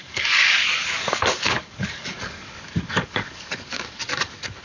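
Large sheets of comic-art paper sliding against each other as pages are moved on a table: a soft slide about half a second in, then light taps and crinkles of paper being handled.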